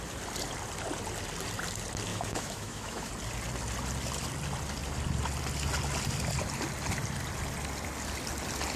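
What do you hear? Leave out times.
Creek water running and trickling steadily.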